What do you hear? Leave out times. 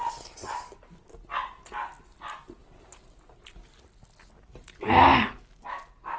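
A dog barking outside in a run of short, faint, repeated barks.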